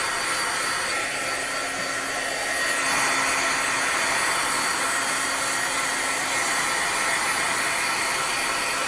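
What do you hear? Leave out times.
Craft heat tool blowing steadily, drying wet alcohol ink on paper panels.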